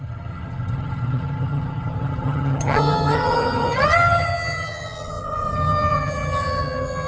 Fire Truck w-Siren & Air Horn
sirens, horn, fire, emergency, firetruck, fire-truck, police, 911, ambulance, alarm, siren